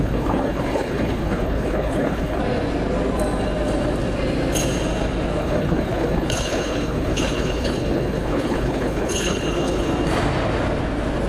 ESAD, Caldas da Rainha, Portugal - 1º place
inside the building on the first floor with balcony
stereophonic pickup
28 February 2014, 14:00